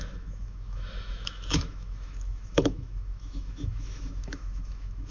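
Hands working the fuel-pump cover of a snowmobile carburetor loose, giving a handful of light clicks and taps of metal parts, spread out, over a low steady hum.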